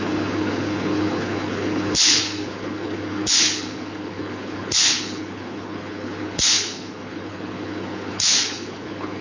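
Nd:YAG picosecond laser pulses striking black test paper: five sharp snaps, about one every one and a half seconds, each with a short crisp hiss as the pulse blasts a spot off the paper. A steady machine hum runs underneath.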